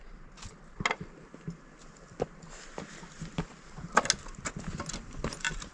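Irregular clicks and knocks of steps on stony ground, with small stones rattling, a few louder strikes around the middle.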